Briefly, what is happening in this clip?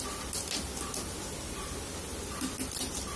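Computer keyboard being typed on: faint, irregular runs of key clicks with short pauses between them.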